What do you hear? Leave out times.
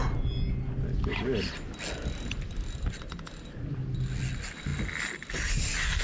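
A spinning reel working against a heavy fish that won't budge: the drag ratchets in runs of clicks as line is pulled off, and the reel's gears rattle as the handle is cranked.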